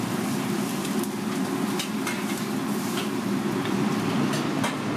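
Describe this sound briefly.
A steady low rumble.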